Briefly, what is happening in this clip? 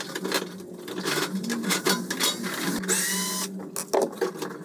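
Hands working the drive belt off a Bosch tumble dryer's drum through the open back: irregular clicks, knocks and rattles of the sheet-metal housing and rubber belt.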